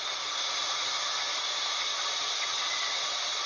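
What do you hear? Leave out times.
Vertical band sawmill blade ripping lengthwise through a log: a steady, loud hiss of sawing with a thin high whine held throughout. A single short knock comes late on.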